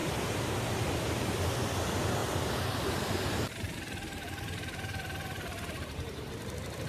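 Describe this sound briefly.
Radio-controlled scale crawler truck's electric motor whining, its pitch rising and falling with the throttle, over a steady rushing noise.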